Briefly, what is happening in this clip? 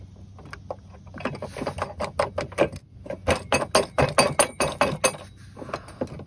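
Rapid, irregular metallic clicking and clinking as a washer and 19 mm nut are spun on by hand and the steel running-board bracket rattles against its mount.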